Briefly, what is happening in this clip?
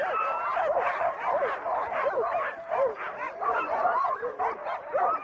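A pack of sled dogs barking and calling over one another in a loud, unbroken chorus of many voices.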